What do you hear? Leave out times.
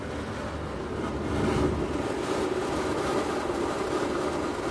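Broan Ultra Series ceiling exhaust fan running with a steady motor hum.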